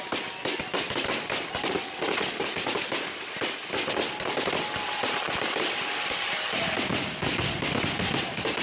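Fireworks going off close by: a rapid, continuous string of bangs and crackles, growing denser and louder with deeper booms about six and a half seconds in.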